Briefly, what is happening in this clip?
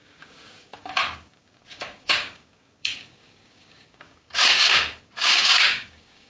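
Wooden replica Tokarev SVT-40 rifle being handled, its parts clicking, knocking and clattering in irregular bursts with short pauses between them.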